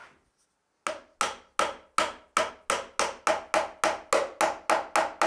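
A small hammer tapping a wedge down into the saw kerf in the top of a ball-peen hammer's wooden handle, seated in the steel head's eye. About fourteen sharp, evenly paced taps, roughly three a second, start about a second in and drive the wedge down flush to lock the head onto the handle.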